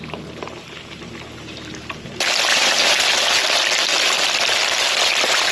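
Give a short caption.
Battered, butterflied panfish deep-frying in hot oil in a cast iron skillet.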